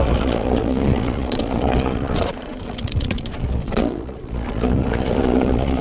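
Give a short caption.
Mountain bike rolling down a dirt singletrack: tyres crunching over dirt and roots with a steady rumble, and the bike's chain and parts clattering in short clicks over the bumps.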